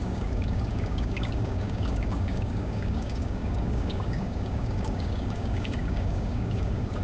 It's a beautiful old brick-built Victorian pumping station on the Kennet and Avon canal just outside Reading. It's roof went into disrepair a few years ago but a new one was put in place with stories of turning it into a canal-side cafe. The door was locked and double bolted, but that didn't last long..Now you can gain access, and this is one of the lovely soundscapes that greets your ears. Sony M10